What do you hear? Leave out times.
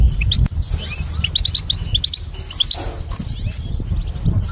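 European goldfinch singing: a long run of rapid, high twittering and chirping notes with brief pauses.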